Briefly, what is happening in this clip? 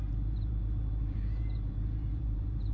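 Steady low outdoor rumble, like wind on the microphone or distant traffic, holding an even level throughout.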